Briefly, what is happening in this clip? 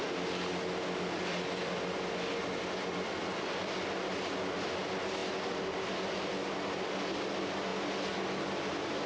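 Montreux–Rochers-de-Naye electric rack railway train running steadily, a hum of held steady tones over continuous running noise.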